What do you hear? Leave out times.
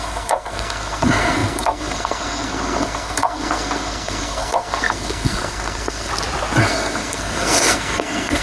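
A knife slicing a wax candle into small pieces on a wooden board. There are about six sharp knocks, spaced irregularly, as the blade cuts through and strikes the board, with softer scraping between them.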